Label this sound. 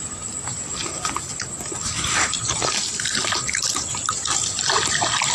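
water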